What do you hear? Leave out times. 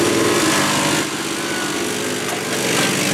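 Side-by-side UTV engine running hard under load as it pulls a weight-transfer sled, held at steady high revs.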